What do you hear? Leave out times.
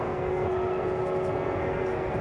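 JR East 107 series electric train under way: a steady whine from its traction motors and gearing that rises slowly in pitch as it gathers speed, over the rumble of wheels on rail.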